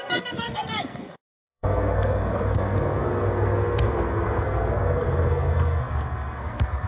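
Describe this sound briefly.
Players' short, high-pitched shouts during a beach volleyball rally.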